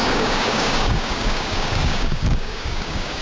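Wind buffeting the camera microphone: a loud rushing noise with heavy low rumbling gusts about a second in and again around two to two and a half seconds in.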